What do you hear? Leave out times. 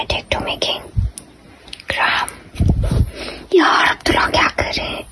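Whispered speech in several short bursts, with a few faint clicks between them.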